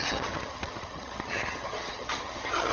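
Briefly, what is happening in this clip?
A teenage boy sobbing: a string of breathy sniffs and wheezy, gasping breaths at uneven spacing, in grief at news of a death.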